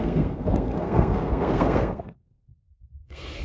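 Loud, dense rumbling destruction noise that cuts off suddenly about two seconds in. After a brief near-silence, a single breath is heard lasting about a second.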